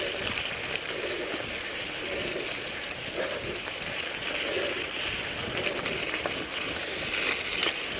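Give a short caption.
Mountain bike rolling slowly uphill over loose dirt and gravel: a steady crackling rustle.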